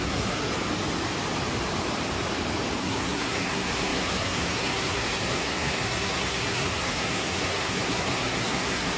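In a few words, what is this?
creek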